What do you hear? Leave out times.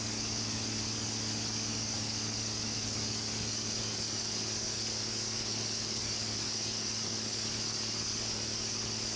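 Gleaner R-72 rotary combine running under harvest load, heard from the operator's deck: a loud, steady drone of the engine and threshing machinery with a hiss on top, unchanging throughout.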